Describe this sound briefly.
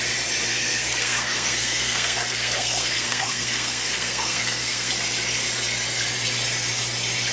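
Water pouring and splashing steadily into a bait-shop minnow tank, over a steady low pump hum, while shiners are netted out.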